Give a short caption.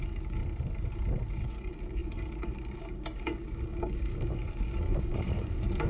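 Ride noise from a beach cruiser: wind rumbling over the bike-mounted camera's microphone and tyres rolling on rough, cracked asphalt, with scattered sharp clicks and rattles from the bike jolting over the cracks.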